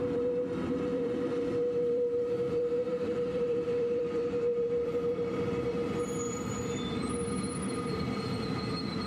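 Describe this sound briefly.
Rhaetian Railway train, a Ge 4/4 II electric locomotive hauling red coaches, rolling slowly round a tight curve on street track, its wheels squealing in several steady high tones.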